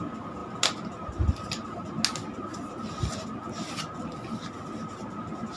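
Cardboard mailer handled and opened with a small utility knife: a few sharp clicks and taps, about a half, two and three and a half seconds in, with soft scraping and rustling of cardboard.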